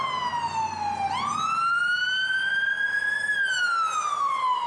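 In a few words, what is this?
siren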